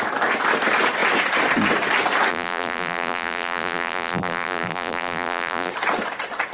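Audience applauding, a dense patter of many hands clapping that dies away about a second before the end.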